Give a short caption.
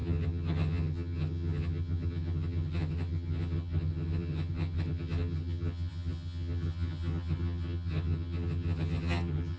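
Wind buffeting a GoPro Hero8's microphone as a steady low rumble, with frequent irregular clicks and rattles from a bicycle jolting along a bumpy dirt track.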